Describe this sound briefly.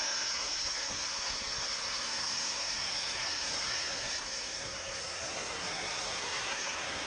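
Single-engine high-wing jump plane running on the ground close by.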